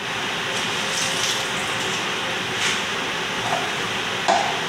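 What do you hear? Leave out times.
A cooking utensil clinks against a pot a handful of times.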